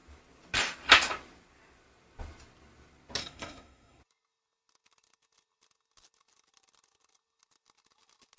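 Handling noise from a small metal-rod CNC frame and tools: a few knocks and clinks, the loudest about half a second in, then nearly silent about halfway through with only faint ticks.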